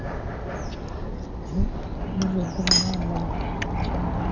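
Metal spoons clinking against ceramic bowls and glasses at a dining table: a few light, sharp clinks, the loudest about three seconds in. A short low hum of a voice runs through the middle.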